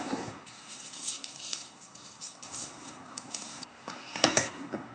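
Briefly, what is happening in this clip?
Blunt kitchen knife chopping vegetables on a wooden chopping board: irregular, separate knocks and scrapes of the blade against the board.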